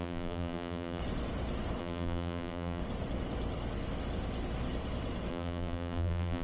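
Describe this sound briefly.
Yangzijiang WG6100NQC4 city bus's front-mounted NQ160N4 engine running as the bus drives along, a steady drone inside the cabin.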